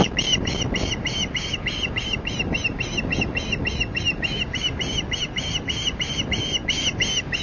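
Osprey calling a steady run of sharp, high chirps, about four a second, unbroken throughout. A gust of wind hits the microphone right at the start.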